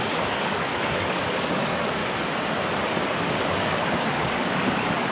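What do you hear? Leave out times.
A rocky stream running fast over boulders: a steady, even rush of water.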